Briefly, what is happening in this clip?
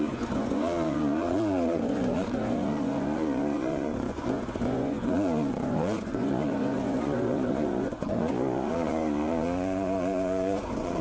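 Dirt bike engine under way on a trail, its pitch rising and falling again and again as the throttle is worked.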